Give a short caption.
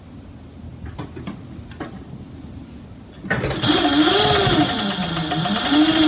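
Juki MO-6700-series industrial serger sewing the waistband seam.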